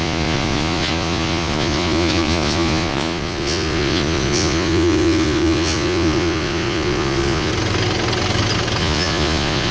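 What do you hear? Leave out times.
Caterpillar 424B2 backhoe loader's diesel engine running under load while the backhoe arm swings and dumps soil, with a higher whine coming and going.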